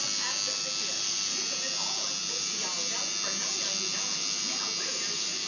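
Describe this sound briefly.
Electric tattoo machine buzzing steadily as its needle works ink into the skin of an upper arm. Voices murmur underneath.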